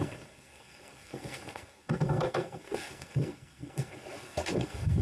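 Household handling noises: a quiet stretch, then about two seconds in a run of short knocks, clicks and rattles as a fridge is opened and the things in it are handled.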